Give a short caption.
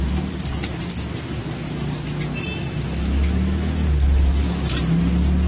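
Soft patting and squishing of moist mashed beetroot-and-potato vegetable chop mixture being pressed into patties by hand.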